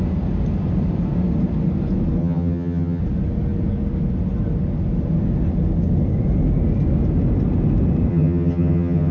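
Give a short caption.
Airbus A320 engine and cabin noise heard from a window seat over the wing while the airliner taxis: a steady low rumble.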